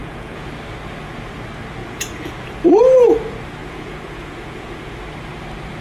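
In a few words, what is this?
vocal call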